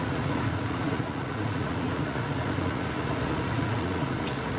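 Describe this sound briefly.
A running kitchen appliance hums steadily and low, unchanging throughout.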